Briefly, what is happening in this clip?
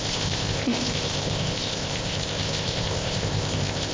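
Pork pieces frying in oil with sesame seeds in a nonstick pan: a steady crackling sizzle.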